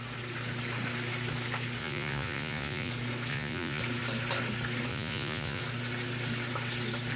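Chicken thighs sizzling in their rendered fat in a stainless steel pot on the stove: a steady sizzle with a few faint pops, over a low steady hum.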